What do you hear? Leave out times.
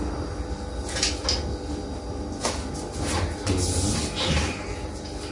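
Scattered light clicks and knocks from work on a kitchen cupboard front.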